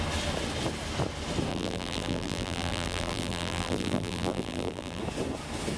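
Steady low drone of a car ferry's engines and machinery under way, with wind buffeting the microphone on the open deck.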